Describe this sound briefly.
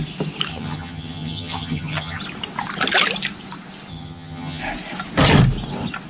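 Kayak paddle working in the water and knocking against the plastic hull of a NuCanoe Frontier fishing kayak: scattered dips, splashes and hollow knocks at irregular intervals.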